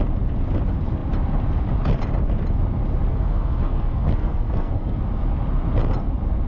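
Steady low rumble of wind on the microphone and bicycle tyres rolling on an asphalt path, with a few brief knocks from the bike going over bumps.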